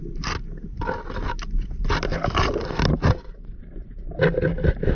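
Underwater scraping, crackling and knocking of a diver's hands and gear against a rocky reef crack while wrestling a crayfish out of its hole. It is heard muffled through a camera housing, with two sharp knocks about three seconds in.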